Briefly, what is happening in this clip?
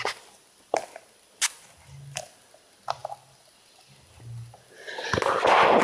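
Handling noise from a handheld camera: a few scattered light clicks.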